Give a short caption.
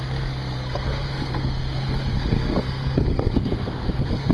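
Off-road 4x4's engine running at low revs as it crawls over a rocky trail, its pitch rising and falling a little with the throttle, with wind buffeting the microphone.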